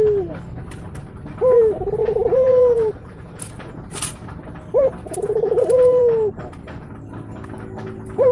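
Ringneck dove cooing repeatedly in its nest basket: about every three and a half seconds a call opens with a short sharp note, rolls through a fast trill and ends in a long falling coo. This is courtship cooing in the nest, which the keeper takes as a sign the pair will soon lay eggs.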